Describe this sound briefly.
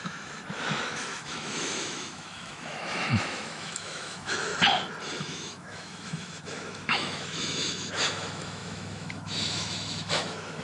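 A person breathing hard, in repeated noisy gasps, with rustling and scattered sharp clicks and knocks of movement and camera handling.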